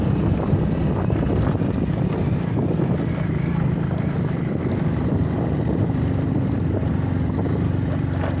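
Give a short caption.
Motorcycle engine running steadily on a rough dirt track, with ride noise over it.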